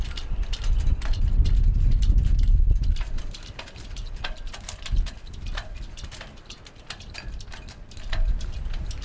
Boulevard des Émigrés, Quiberon, Frankrijk - Sailboats
The sound of the port of Quibéron - sailboats in the wind. (Recorded with ZOOM 4HN)
Quiberon, France, 15 October 2015, ~16:00